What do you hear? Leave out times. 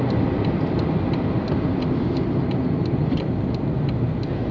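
Steady road and engine noise heard inside a moving car's cabin.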